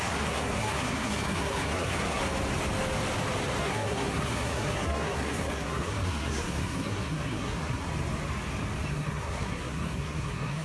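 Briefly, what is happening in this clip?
Rumble of a Concarril NS-88 rubber-tyred metro train, heard from inside the car.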